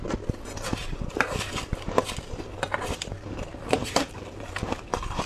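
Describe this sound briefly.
Close-miked biting and chewing of granular white "buckwheat" ice, a dense, irregular run of small crackling crunches.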